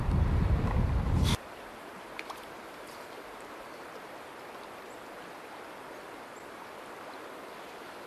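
Wind buffeting the microphone over rushing creek water, cutting off abruptly just under one and a half seconds in. After that, a faint, steady wash of flowing stream water.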